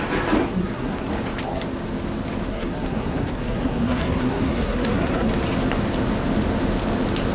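Light, scattered clicks and ticks of small plastic toy parts as the legs of a 1/6 scale toy tripod are handled and worked into place, over a faint steady hum.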